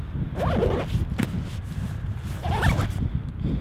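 Zipper on a Lowepro Whistler BP 450 AW camera backpack being drawn along a compartment, in two short rasping pulls, one under a second in and one near the end.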